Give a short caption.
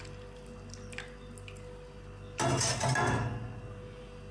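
Hot tea being poured from a steel pan through a steel mesh tea strainer into clay cups: the stream splashes softly in two spells.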